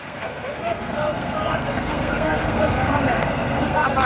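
Massey Ferguson 1035 DI tractor's three-cylinder diesel engine running steadily while the tractor is driven through loose sand.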